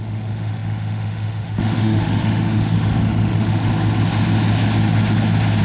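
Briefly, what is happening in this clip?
Combine harvester running steadily while it cuts standing grain, a constant low engine hum.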